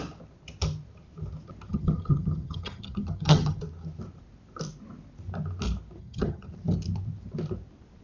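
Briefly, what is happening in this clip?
Hands handling a GFCI outlet and its wiring at the wall box: irregular small clicks, taps and scrapes, with a screwdriver turning the outlet's screws and a few dull knocks.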